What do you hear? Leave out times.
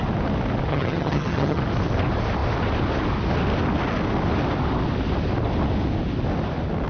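Wind buffeting the microphone on a moving motorcycle, a steady low rush with engine and road noise underneath.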